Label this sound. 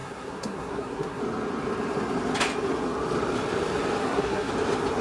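voices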